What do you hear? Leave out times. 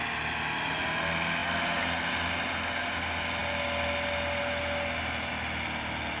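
Kubota M108S tractor's four-cylinder diesel engine running hard under load, pulling a loaded trailer through mud. The engine note is loud and steady.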